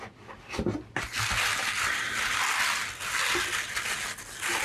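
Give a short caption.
Tissue paper rustling and crinkling as hands unwrap it inside a cardboard box.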